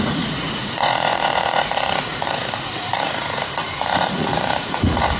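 Gas cutting torch hissing and crackling as it cuts at a truck drum brake's steel backing plate, in irregular bursts of about a second or shorter. There is a dull thump about five seconds in.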